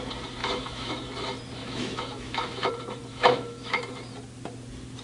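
A hex key working a screw into the fan shroud of a brake: a run of small, irregular metallic clicks and ticks, the loudest about three and a half seconds in, over a steady low hum.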